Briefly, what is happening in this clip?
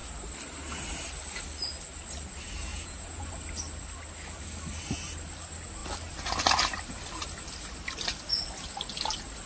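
Shallow water trickling and sloshing.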